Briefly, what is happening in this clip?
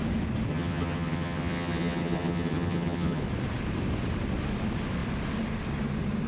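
A car driving steadily downhill, its engine, tyres and wind making an even, loud running noise.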